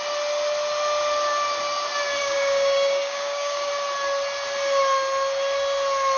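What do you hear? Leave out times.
The electric motor of a power tool on a homemade wood-drilling machine runs at high speed with a steady whine.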